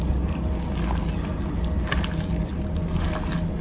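A gloved hand kneading raw pork mince mixed with potato starch and seasonings in a glass bowl: soft, wet, irregular squelching over a steady low hum.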